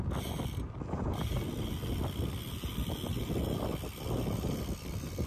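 Wind buffeting the microphone of a rider on a moving bicycle, with an irregular mechanical rattle and clatter throughout.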